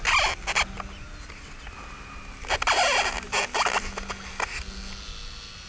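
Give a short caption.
RC model servos whirring in short, irregular bursts, some rising and falling in pitch, as they work the foam A-10 model's wing control surfaces. Low wind rumble on the microphone underneath.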